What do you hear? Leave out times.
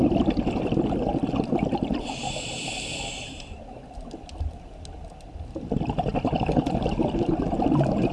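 Scuba diver breathing through a demand regulator underwater: a short hissing inhale.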